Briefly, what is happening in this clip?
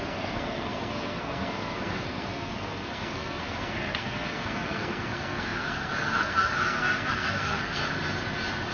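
Steady distant engine drone with faint voices across the field.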